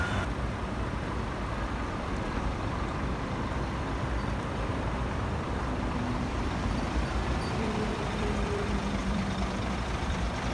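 Steady roadside traffic noise with vehicle engines running, strongest in the low rumble. A faint engine drone comes in about halfway.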